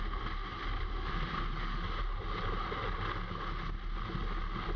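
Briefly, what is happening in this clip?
Snowboard sliding over packed snow, heard through a camera mounted on the board itself: a steady scraping hiss of the base and edges on the snow, with wind rushing over the microphone.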